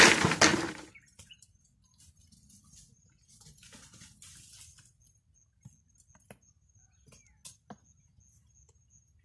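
A long wooden pole dropped down by a pile of bamboo poles, a loud clatter and crash of wood and dry litter in the first second. Then softer rustling and scattered light taps as a long vine is handled, and the sound cuts off abruptly near the end.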